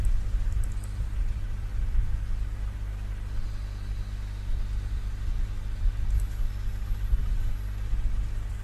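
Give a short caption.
A steady low hum with a deeper rumble beneath it, unchanging throughout.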